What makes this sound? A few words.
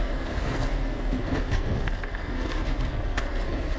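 vehicle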